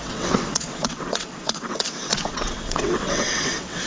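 Farrier's hammer tapping the clinched nail ends on a freshly nailed horseshoe on a mule's front hoof: six sharp taps, about three a second, then a pause.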